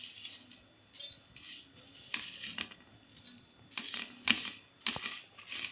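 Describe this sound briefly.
Soft kitchen handling noises: a string of short scrapes and light clinks of utensils and steel vessels being moved.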